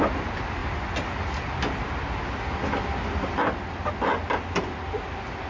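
A handful of short knocks and clicks of plastic and metal as a radiator is worked up out of its mounts by hand, the loudest a little past halfway, over a steady low hum.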